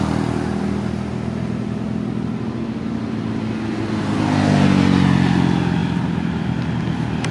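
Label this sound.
motor vehicle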